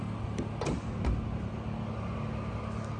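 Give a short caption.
Lamborghini Urus twin-turbo 4.0-litre V8 idling steadily.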